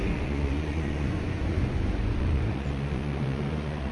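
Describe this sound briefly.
City street traffic.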